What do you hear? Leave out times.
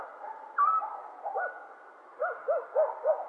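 Night-time countryside ambience: short animal calls repeating in quick runs of three to five notes, with higher notes that bend in pitch in between, over a faint steady hiss.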